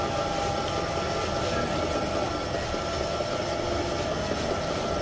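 Small electric screw oil press running while it presses almonds for oil: a steady machine hum with a few held tones, unchanging throughout.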